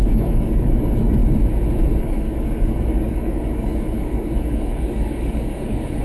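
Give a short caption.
Car driving on town roads, heard from inside the cabin: a steady low rumble of engine and tyre noise.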